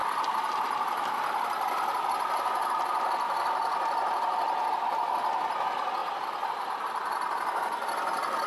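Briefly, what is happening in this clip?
OO gauge model train running on the layout: a rake of model bulk cement tank wagons behind a model diesel locomotive, making a continuous whirring, rolling noise that swells and eases as it passes.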